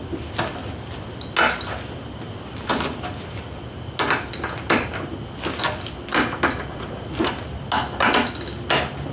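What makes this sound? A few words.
cordless drill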